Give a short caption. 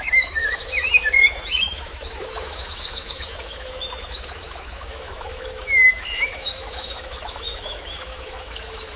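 Songbird chirps and trills over a faint steady hiss.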